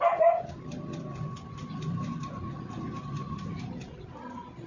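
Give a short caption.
Scissors snipping hair in quick, irregular clicks, over faint bird calls in the background.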